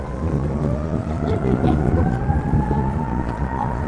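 Airbus A380's four Engine Alliance GP7200 turbofans spooling up on the takeoff roll: a whine rising steadily in pitch over a low rumble.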